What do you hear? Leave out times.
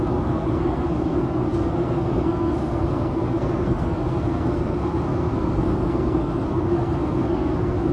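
Steady cabin noise of a Boeing 737-800 airliner in flight: rushing airflow and engine drone with a strong low hum, unchanging throughout.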